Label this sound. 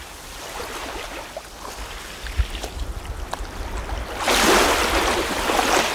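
waves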